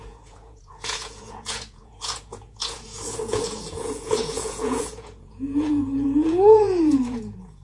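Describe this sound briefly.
Close-up eating of tam sua, spicy pounded salad with khanom jeen rice noodles, fresh shrimp and crisp raw vegetables.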